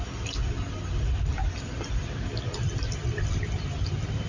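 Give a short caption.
Chopsticks stirring and lifting instant noodles in a bowl of broth, heard faintly as scattered small clicks and drips.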